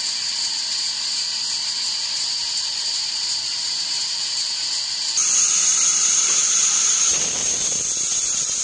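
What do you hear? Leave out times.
Band sawmill blade cutting lengthwise through a teak log: a steady high whine over a rushing hiss.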